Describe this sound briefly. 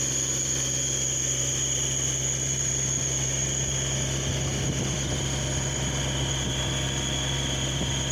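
Gator utility vehicle driving along, its motor running steadily with a constant low hum and a high, even whine over it. The title calls it noisy.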